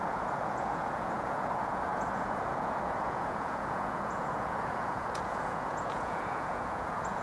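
Distant Norfolk Southern diesel freight train approaching, heard as a steady, even rumbling hiss. A few faint, short high chirps are scattered through it.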